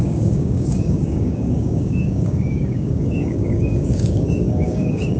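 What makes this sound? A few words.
bird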